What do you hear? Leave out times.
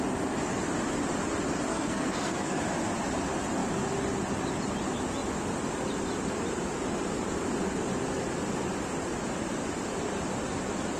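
Mountain stream rushing over rocks: a steady noise of running water.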